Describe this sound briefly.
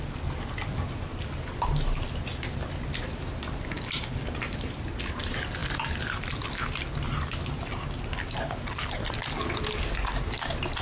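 Large dog chewing and biting raw chicken.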